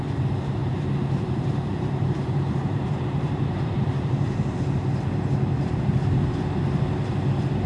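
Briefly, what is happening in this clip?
Claas Lexion combine harvester running steadily while harvesting barley: an even mechanical hum with a constant drone.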